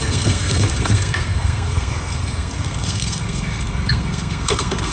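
Steady low rumble of background noise, with several sharp clinks near the end as a metal spoon and glass seasoning jars are handled.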